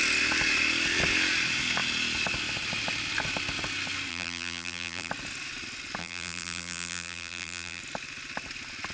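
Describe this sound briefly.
Small four-stroke single-cylinder dirt bike engine running under way, its pitch rising and falling with the throttle, with frequent clicks and rattles.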